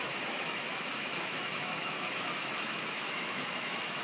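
Child's battery-powered ride-on toy car driving over tiled paving: a steady noise from its motor and plastic wheels with no clear pitch.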